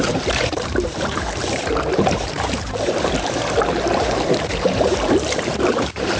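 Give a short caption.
Seawater lapping and trickling against a kayak's hull, with small irregular splashes and a low rumble of wind on the microphone.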